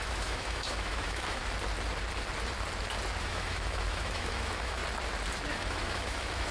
binaural recording, rain, construction, people